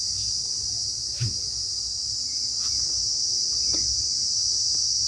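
Steady high-pitched background hiss with a few faint, soft clicks.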